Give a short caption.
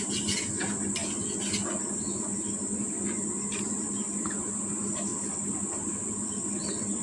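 Steady high-pitched chorus of insects, with a low steady hum underneath and a few faint scattered clicks.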